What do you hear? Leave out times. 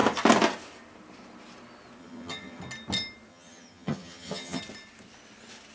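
Plastic bowls being moved and set down on a stainless steel counter.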